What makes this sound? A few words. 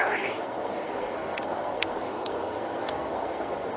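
whisper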